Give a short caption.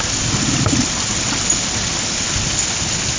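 Small stone waterfall of a garden koi pond splashing steadily into the water.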